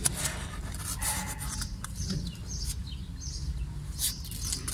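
Newborn kittens scrabbling and rustling against a cardboard box floor and wall as they crawl over each other, with sharp scratches now and then, two of them louder. Behind this a run of short high chirps repeats about every half second.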